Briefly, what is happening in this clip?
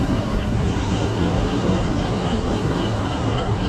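Steady surf and wind noise on a beach, with wind buffeting the microphone.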